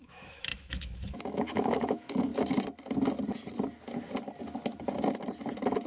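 Socket ratchet clicking rapidly as the cover bolts of a lawn tractor differential housing are loosened and backed out, a dense run of small metallic clicks starting about one and a half seconds in.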